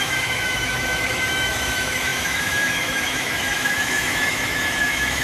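A machine running with a steady high-pitched whine over a hiss, the pitch wavering only slightly.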